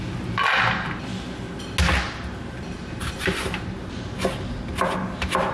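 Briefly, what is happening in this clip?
Kitchen work sounds.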